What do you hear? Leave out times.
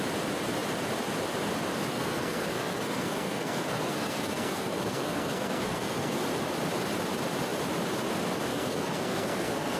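Steady rush of fast-flowing floodwater from a swollen river.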